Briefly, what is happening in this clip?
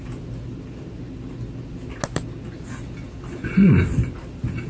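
A few sharp clicks over quiet room tone.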